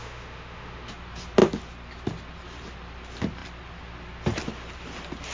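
Small cardboard boxes being picked up and set down on a table: four or so short dull knocks, the loudest about one and a half seconds in, over a steady low hum.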